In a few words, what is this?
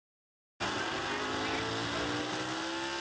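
truck engine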